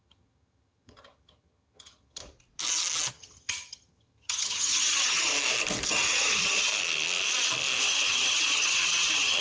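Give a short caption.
Cordless drill-driver driving a 7 mm coarse-thread Confirmat furniture screw through a door hinge into the door.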